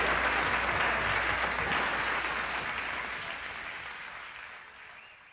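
Live audience applauding, the sound fading out over the last few seconds.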